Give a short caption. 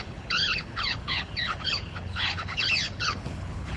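Jungle babblers chattering: rapid runs of short, harsh, squeaky calls that come in bursts with brief lulls between them.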